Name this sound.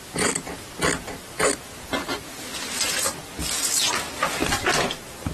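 scissors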